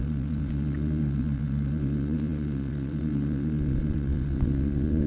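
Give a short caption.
A steady, low engine drone from a motor not in view.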